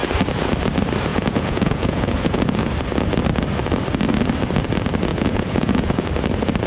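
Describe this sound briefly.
A rapid-fire barrage of aerial firework shells bursting in quick succession, with booms and crackle running into one another without a break.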